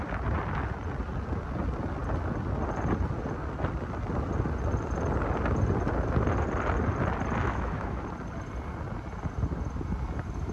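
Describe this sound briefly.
A car driving, with road rumble and wind buffeting.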